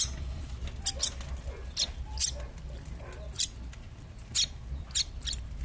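Crested myna nestling giving short, sharp, high-pitched begging squeaks, about nine of them at uneven intervals, while it is being hand-fed.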